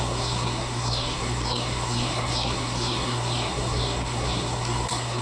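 A bird singing a series of about nine short downslurred whistled notes, roughly two a second, over a steady low hum. A single sharp click near the end.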